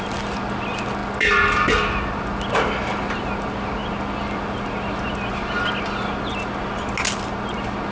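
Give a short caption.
A few short knocks and clanks as a propane cylinder and its regulator fitting are handled at a portable griddle, over a steady low hum.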